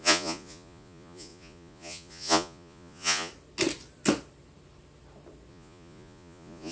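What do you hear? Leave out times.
Translucent plastic magnetic building tiles clicking and clacking as they are snapped onto a tower and handled.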